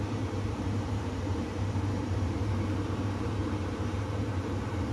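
Steady hum and fan noise of a running kitchen appliance, cutting off suddenly at the very end.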